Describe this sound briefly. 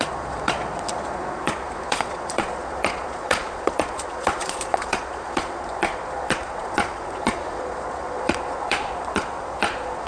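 Wood being chopped by hand.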